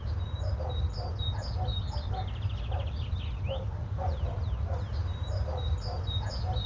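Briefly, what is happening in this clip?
Rural village ambience.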